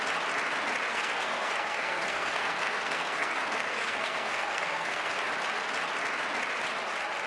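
Audience applauding: steady, dense clapping that eases slightly near the end.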